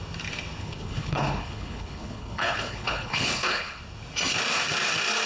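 Pneumatic pistol-grip wrench running in short bursts, driving in the engine mounting bolts on a push mower's deck. There are a couple of brief runs near the middle and a longer run of about a second and a half near the end.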